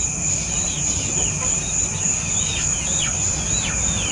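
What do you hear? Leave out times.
Night chorus of crickets and other insects: a steady high-pitched trill throughout.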